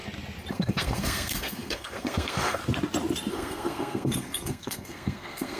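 A basset hound and a corgi play-wrestling: low play-growls with sharp clicks and knocks of scuffling paws and jaws.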